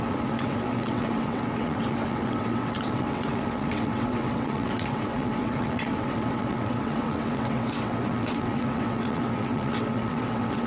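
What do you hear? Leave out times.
Close eating sounds: instant noodles and raw papaya leaves being chewed, with scattered sharp clicks of a fork against a metal tray, over a steady background hum.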